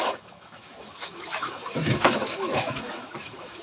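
A wooden plank knocks and scrapes against a fishing boat's fish hold as a large fish is levered and shifted: a sharp knock at the start, then a few scattered knocks and scrapes.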